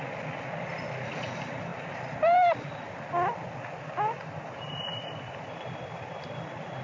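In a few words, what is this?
animal call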